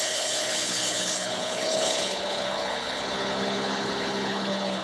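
Sawmill machine running steadily with no wood in the cut, a droning hum whose pitch starts to sink near the end as it begins to wind down.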